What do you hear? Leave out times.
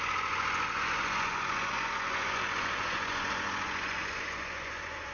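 Powertrac 434 tractor's three-cylinder diesel engine running steadily under load while pulling a mounted disc harrow through the crop.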